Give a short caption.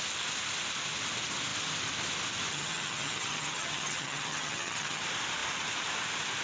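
Torrential rain falling steadily onto a flooded street, an even, unbroken hiss of rain pouring into standing water.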